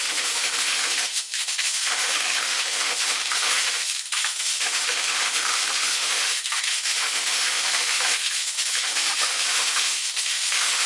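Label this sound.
water jet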